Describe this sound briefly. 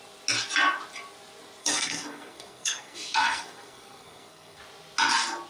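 Steel ladle scraping the bottom of a non-stick kadai and clinking against a small glass bowl as fried cashews and almonds are scooped out, about a dozen irregular scrapes and clinks.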